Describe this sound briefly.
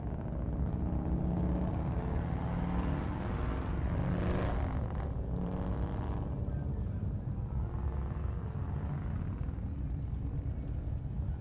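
Motorcycle engines rumbling in slow street traffic.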